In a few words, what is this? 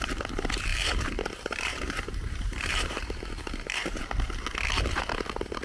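ice skates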